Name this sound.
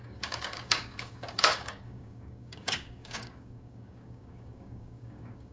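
clicks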